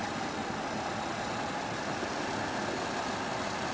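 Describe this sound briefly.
Heavy dump truck's diesel engine running steadily, heard close up, with no revving or change in pitch.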